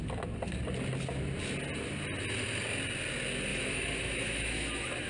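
Steady low engine rumble of an armoured vehicle running nearby, with a few sharp clicks and knocks of rifle and kit being handled.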